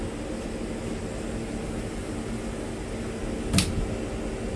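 CNC lathe running with coolant flowing while a thread-rolling head rolls threads onto a pre-hardened 4140 steel head stud: a steady machine hum with several fixed tones. A single sharp click a little under four seconds in.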